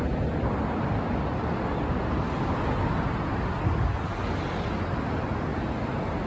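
Road traffic going by: a steady rush of vehicle noise that swells slightly in the middle.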